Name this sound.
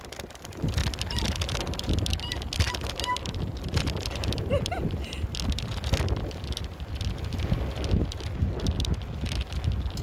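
wind noise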